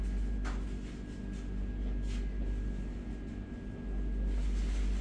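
Steady low rumble and hum inside a Vande Bharat Express chair car coach, with a few faint clicks.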